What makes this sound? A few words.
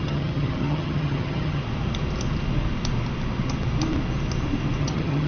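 computer mouse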